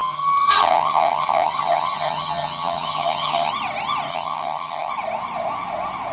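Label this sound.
siren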